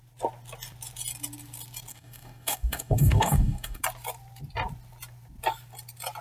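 Scissors snipping through notebook paper: a string of small, irregular clicks, with one louder low thump a little over two and a half seconds in.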